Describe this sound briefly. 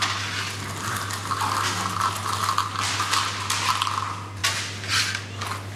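Backgammon checkers clicking and sliding on a wooden board as moves are played, with dice landing on the board among them; a couple of heavier knocks stand out, and a steady low hum runs underneath.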